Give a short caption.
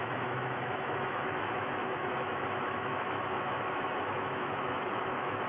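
Loud, steady machine hiss with a faint hum, without distinct weld strikes.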